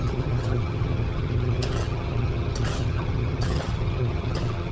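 A heavy vehicle's engine running at a steady speed, a low hum with a steady whine over it, with about four sharp clicks or knocks spread through it.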